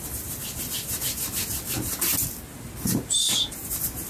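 A sponge rubbed and brushed over a latex-coated foam surface, spreading silver acrylic paint: faint scratchy rubbing, with a louder scuff about two seconds in and another about three seconds in. The second scuff is followed by a brief high squeak.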